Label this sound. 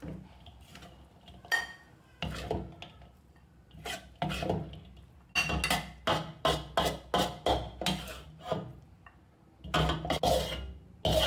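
wok stir-fry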